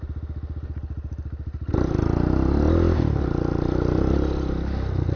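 Hawk 250 dual-sport motorcycle's single-cylinder engine ticking over with an even pulse at low speed. About two seconds in the throttle opens and it pulls away, running louder under load.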